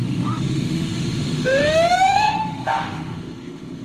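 Police car siren giving a short chirp, then a rising whoop lasting about a second, followed by a brief steady blast about three seconds in. Underneath runs the low rumble of a column of motorcycle engines.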